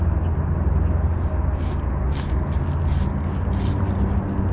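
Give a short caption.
Wind buffeting the microphone as a steady low rumble.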